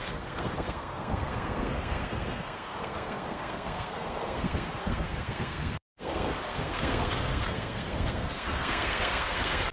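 Surf washing over wet sand, with wind buffeting the microphone in a steady low rumble. The sound cuts out completely for a moment just after six seconds in.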